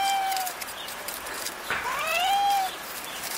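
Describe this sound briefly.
Street cat meowing in drawn-out calls.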